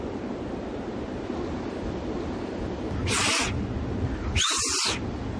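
Sea surf washing steadily on a beach, with two short bursts of hiss about three and four and a half seconds in.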